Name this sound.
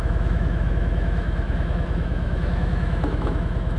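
motorcycle engine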